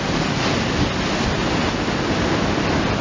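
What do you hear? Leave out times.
Heavy storm surf breaking on a rocky limestone coast, mixed with strong wind buffeting the microphone.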